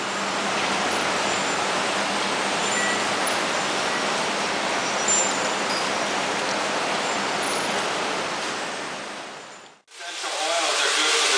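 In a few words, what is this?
hair dryer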